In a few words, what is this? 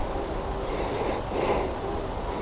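breathing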